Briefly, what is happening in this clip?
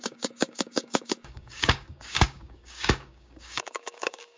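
Paper pages of a thick textbook being turned and flicked by hand. A few separate page turns come first.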